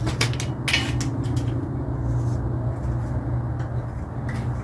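A few light clicks and clinks from metal engine parts being handled, a cluster about half a second to one and a half seconds in and another near the end, over a steady low hum.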